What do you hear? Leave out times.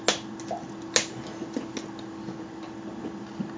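A few scattered sharp clicks and taps, hands striking each other and the body while a person signs, over a faint steady hum.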